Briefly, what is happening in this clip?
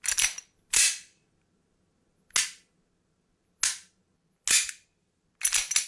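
Redwolf custom Glock gas-blowback airsoft pistol being cycled shot after shot, a series of sharp snapping reports from its slide and action.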